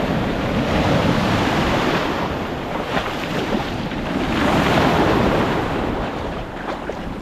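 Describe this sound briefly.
Sea waves washing and breaking.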